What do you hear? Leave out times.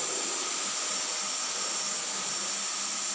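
Drum-style canister vacuum cleaner running steadily: a constant rush of suction with a high motor whine.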